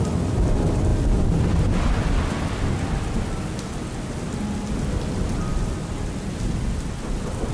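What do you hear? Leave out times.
Rain falling with rolling thunder.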